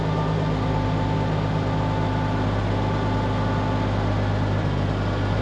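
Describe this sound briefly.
Oliver 1650 tractor engine running steadily and smoothly on a test run, an engine that has been getting coolant in its oil.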